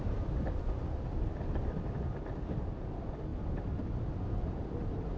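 Wind buffeting the microphone over the steady rumble of an electric skateboard's rubber wheels rolling on cracked asphalt.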